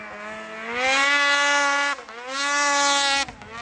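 Ski-Doo 600RS race snowmobile's two-stroke engine revving hard twice. Each time the pitch climbs, holds high for about a second, then drops off, and a shorter rev comes near the end.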